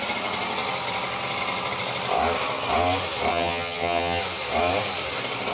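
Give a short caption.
Small 34cc two-stroke engine of a brand-new 4-in-1 long-reach hedge trimmer / pole saw multi-tool, started with the choke off on its first-ever run.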